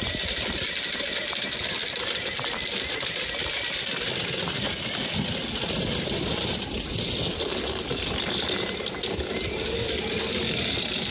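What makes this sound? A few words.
motorbike engine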